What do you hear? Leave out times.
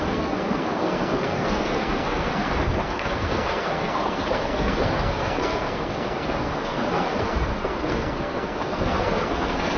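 Seawater sloshing and lapping around a paddled sea kayak, with paddle strokes in the water.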